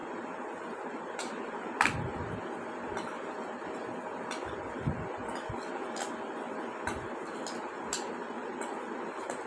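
Metal spoon scraping and tapping in a steel bowl of crushed naphthalene powder: irregular sharp clinks about once a second over a steady grainy hiss, the loudest clink about two seconds in.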